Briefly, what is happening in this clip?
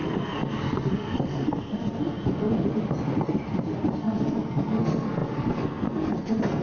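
Southeastern electric multiple-unit train accelerating past the platform: its traction motors whine in several pitches that rise together as it gathers speed.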